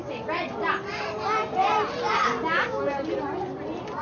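Young children's high-pitched voices chattering, louder in the middle.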